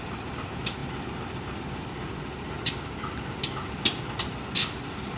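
KAI diesel locomotive's engine running with a steady low rumble as it creeps forward in a shunting move. Short sharp clicks and knocks sound at uneven intervals, several of them close together in the second half.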